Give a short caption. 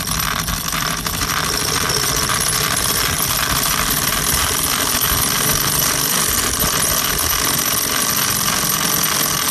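Wilesco miniature steam tractor engine running fast under steam.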